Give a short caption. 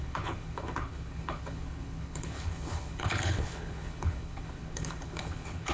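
Computer keyboard typing: short clusters of key presses and single taps with pauses between.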